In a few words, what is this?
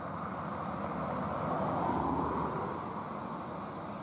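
truck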